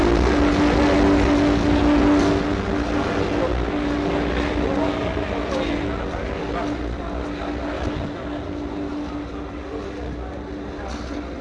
Gijon. LEV09
2009/5/3. 6:03 a.m. Laboral university. Leaving the concert of Byetone. From the intense noise to the silence of the night... and going to sleep after a strenuous weekend.
Gijón, Asturias, Spain